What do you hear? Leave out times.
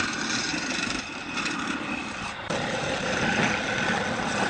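Wood lathe spinning a large wooden cylinder while a long-handled turning gouge cuts into it, a continuous rough scraping and shaving sound as chips and ribbons of wood tear off the workpiece.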